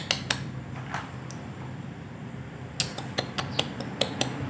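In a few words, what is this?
collar bell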